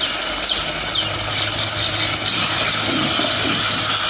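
Onion, tomato and ginger-garlic masala sizzling in ghee in a karahi, with a spatula scraping and stirring it. The sizzle gets louder about two and a half seconds in.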